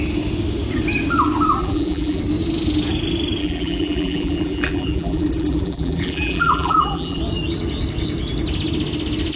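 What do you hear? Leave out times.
Birds chirping.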